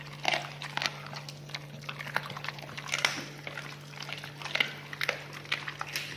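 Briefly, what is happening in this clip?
Pit bulls chewing and crunching raw chicken pieces: irregular wet crunches and crackles, with a steady low hum underneath.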